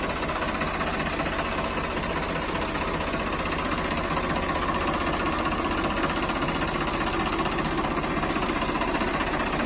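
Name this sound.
tractor engine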